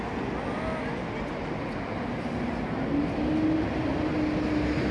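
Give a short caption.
Outdoor city ambience: steady road-traffic noise.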